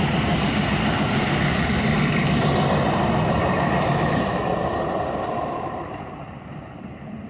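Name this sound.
light rail train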